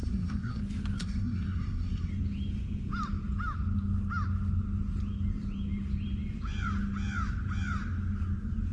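Crows cawing in two runs of three caws, about three seconds in and again about seven seconds in, with other repeated higher bird calls and a steady low hum underneath.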